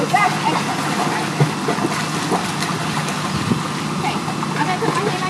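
Indistinct, high-pitched voices chattering in the background of a swimming pool, with light splashing from a child kicking in the water.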